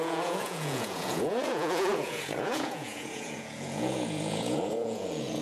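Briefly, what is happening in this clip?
Toyota Yaris WRC 2017 rally car's turbocharged 1.6-litre four-cylinder engine revving hard and falling away through gear changes on a gravel stage, over several separate passes, with gravel hissing under the tyres.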